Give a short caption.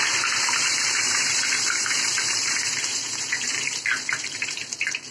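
Ghevar batter frying in very hot oil on a high flame: loud, steady sizzling and bubbling.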